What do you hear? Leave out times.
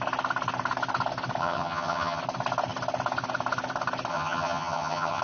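Scroll saw running steadily, its fine blade stroking rapidly up and down as it cuts through thin plywood.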